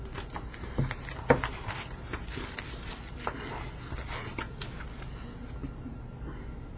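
A comic book's pages being flipped and the book handled: scattered paper rustles and short clicks, the sharpest about one and a half seconds in, over a steady low hum.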